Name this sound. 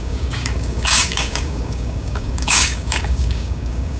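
spray can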